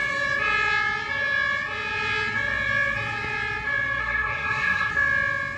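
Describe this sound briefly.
German fire engine's two-tone siren (Martinshorn) sounding its alternating high-low pattern in a steady rhythm, over the rumble of the truck's engine and traffic.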